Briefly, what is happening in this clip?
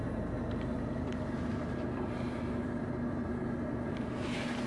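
Steady hum of a Mercedes-Benz E200 running at idle with its air conditioning on, heard from inside the cabin.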